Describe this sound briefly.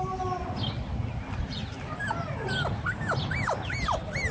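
Siberian husky puppy whining.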